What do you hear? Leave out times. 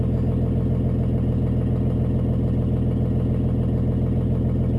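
Detroit Diesel 6-71 two-stroke diesel of a 1955 GMC TDH-4512 bus idling steadily, running on a short 4-inch exhaust elbow set in the manifold instead of a full exhaust system.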